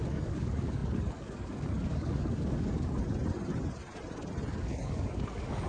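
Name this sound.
helicopter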